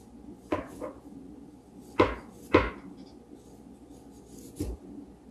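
Knife chopping on a cutting board in a few slow, irregular strokes, the two loudest about half a second apart midway.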